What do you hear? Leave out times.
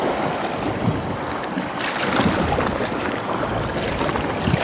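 Wind rushing over the microphone together with sea water sloshing, swelling louder a few times.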